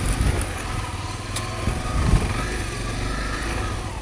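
Motorcycle engine running while the bike rolls along slowly, a steady low rumble.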